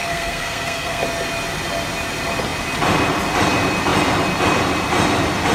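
Automatic napkin folding and packing machine: a steady machine hum with a thin whine, then about two and a half seconds in it starts cycling, a louder rhythmic mechanical noise at about two strokes a second.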